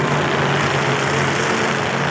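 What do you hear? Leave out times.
Engines of several full-size demolition derby trucks running and revving, their pitch repeatedly rising and falling over a steady engine roar.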